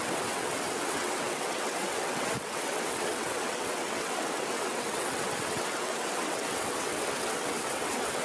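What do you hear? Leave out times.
Steady rush of a fast river current, the water churning and swirling at the surface.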